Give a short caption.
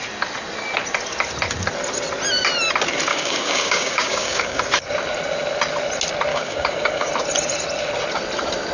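Wooden spatula stirring minced beef in a metal wok, with scraping and scattered sharp taps.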